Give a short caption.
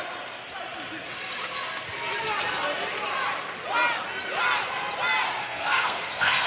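Basketball being dribbled on a hardwood arena court amid steady crowd noise.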